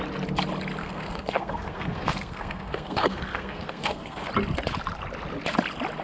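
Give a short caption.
Kayak paddling on calm water: paddle blades dipping and splashing, with water dripping off the blades and running along the hull in many small irregular splashes.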